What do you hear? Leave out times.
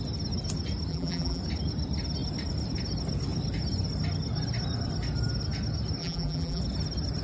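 Insects trilling steadily in two high, continuous tones over a low rumble of outdoor background noise.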